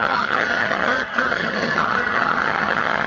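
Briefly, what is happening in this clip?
A man's voice talking over steady crowd noise on an old television hockey broadcast.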